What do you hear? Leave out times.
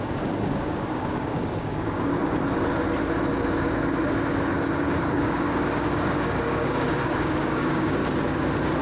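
Mercedes Actros lorry's diesel engine running with road and cab noise, heard from inside the cab while driving.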